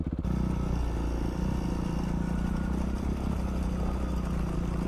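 Dirt bike engine pulsing evenly at low speed. About half a second in it changes suddenly to a louder, steady engine drone mixed with wind rush on the microphone as the bike rides at speed.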